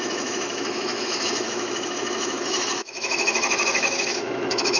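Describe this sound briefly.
Wood lathe spinning a wooden duck call barrel while a hand-held turning tool cuts into it: a continuous scraping, rasping cut over the lathe motor's steady hum, with a few brief breaks as the tool comes off the wood.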